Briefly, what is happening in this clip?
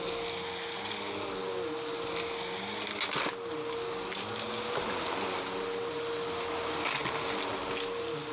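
Bissell upright bagless vacuum running over shag carpet, a steady motor whine whose lower tones rise and fall as it is pushed back and forth.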